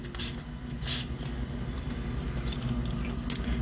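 Two short hisses of a craft-ink pump spray bottle misting onto paper, followed by a single sharp click near the end.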